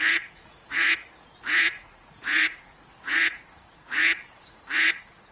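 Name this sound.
waterfowl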